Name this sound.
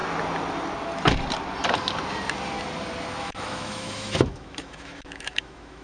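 power window motor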